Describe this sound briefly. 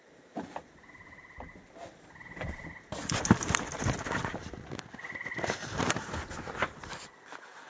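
Frogs calling in the night.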